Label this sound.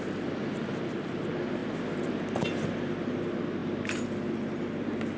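football kick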